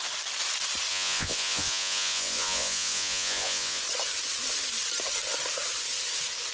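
Small dried omena fish sizzling loudly in hot vegetable fat in a metal pot, stirred with a metal spoon. The spoon knocks twice against the pot about one and a half seconds in.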